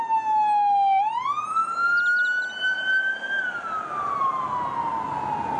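Police siren wailing. Its pitch falls slowly, sweeps back up about a second in, and then falls slowly through the second half.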